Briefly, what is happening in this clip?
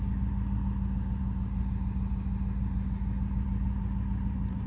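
Ford F-150 SVT Lightning's 5.4 L supercharged V8 running.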